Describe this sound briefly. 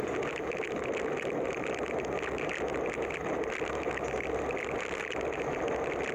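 Wind and tyre noise of a bicycle riding on a wet road, heard through a handlebar-mounted camera.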